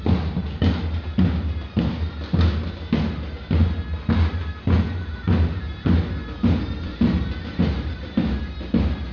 cologne, alteburger wall, kurdische hochzeit
kurdische hochzeitsfeier mittags auf der strasse, trommler und schalmaispieler
soundmap nrw: social ambiences/ listen to the people - in & outdoor nearfield recordings